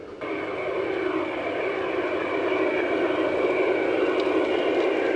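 Garden-railway model RhB train running on the track, a steady mechanical whine with wheel rumble on the rails, growing louder as it approaches. The sound comes in suddenly about half a second in.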